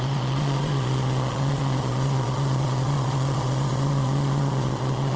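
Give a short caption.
Pitts aerobatic biplane's piston engine and propeller running steadily in aerobatic flight, with airflow rushing over a wing-mounted microphone.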